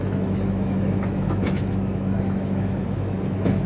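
Steady train noise: a low hum and rumble with a couple of light clicks.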